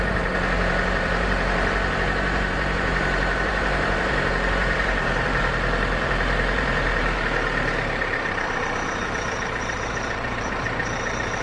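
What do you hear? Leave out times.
Massey Ferguson 5600-series tractor's diesel engine running steadily as the tractor drives slowly.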